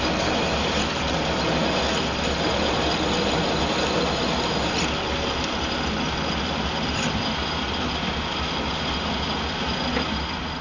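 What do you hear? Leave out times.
Smithy Granite lathe starting up and running, with a large twist drill cutting into the spinning muzzle brake blank to drill it out to bore diameter.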